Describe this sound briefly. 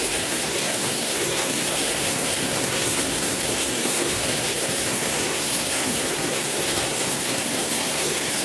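Running water rushing steadily, an even, bright hiss that does not change.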